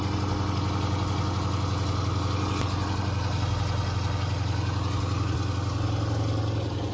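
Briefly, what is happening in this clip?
Dodge Challenger SRT's V8 engine idling steadily with a low, loud exhaust note.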